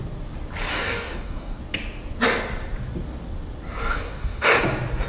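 A person's faint, breathy gasps: three of them, about two seconds apart, with a small click between the first two.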